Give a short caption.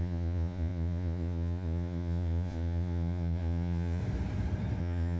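Airliner cabin noise heard from inside the plane: a steady low rumble from the engines at idle and the air system, with a faint thin hum above it.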